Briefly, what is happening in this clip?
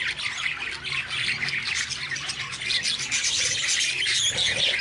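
A cage of budgerigars chattering non-stop: a dense, continuous mix of quick warbles, chirps and squawks from several birds at once.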